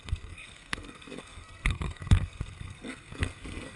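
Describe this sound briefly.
KTM 300 XC two-stroke dirt bike engine running and revving up and down as it is ridden along a rough trail, with sharp knocks from the bike over bumps.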